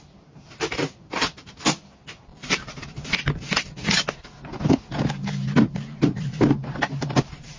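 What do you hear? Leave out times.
Kitchen knife cutting watermelon on a plastic cutting board.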